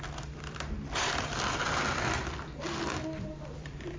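A slice of pizza being torn in half by hand close to the microphone: a noisy tearing sound that starts about a second in and lasts about a second and a half.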